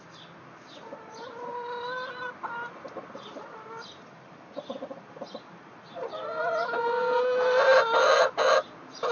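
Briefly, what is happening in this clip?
Hens cackling loudly close by.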